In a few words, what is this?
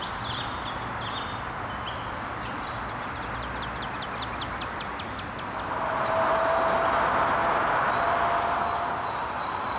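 traffic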